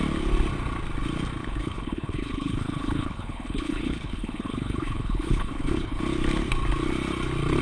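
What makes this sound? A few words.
dirt bike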